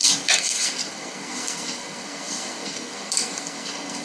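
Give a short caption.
Kitchen knife cutting a red bell pepper on a cutting board.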